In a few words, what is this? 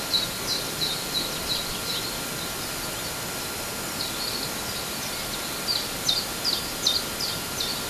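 bird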